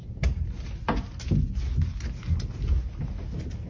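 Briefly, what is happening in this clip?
Irregular soft knocks, taps and clicks as an interior door is opened and kittens push out through the gap.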